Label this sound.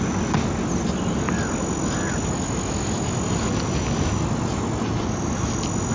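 insects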